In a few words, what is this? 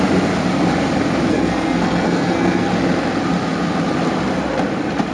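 motorcycle engine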